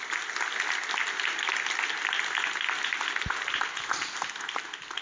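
Audience applauding: many people clapping at once. The clapping swells at the start and dies away near the end.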